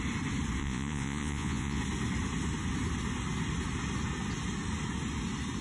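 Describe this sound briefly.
Freight train of container wagons passing across open fields.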